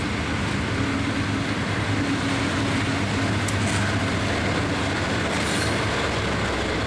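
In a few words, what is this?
diesel locomotive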